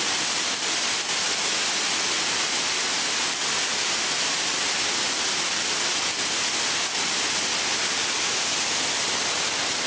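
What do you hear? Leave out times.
Wastewater spilling over the rim of a circular clarifier tank and splashing into the concrete basin below: a steady rush of falling water.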